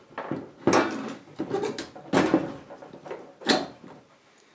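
The plastic and metal parts of a cassette deck's piano-key transport mechanism rattling and knocking as it is pulled apart by hand: several sharp clacks with some rattle between them, dying away near the end.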